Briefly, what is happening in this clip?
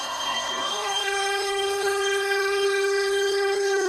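A few light knocks.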